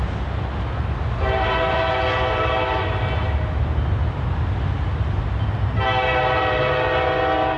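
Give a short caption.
Air horn of an approaching freight train's lead EMD SD40-2 diesel locomotive sounding long, long, short, long: the standard warning signal for a road crossing. A steady low rumble runs underneath and grows louder as the train comes closer.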